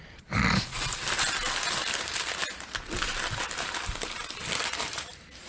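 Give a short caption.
Crinkling and rustling of handled trading cards and foil card-pack wrappers.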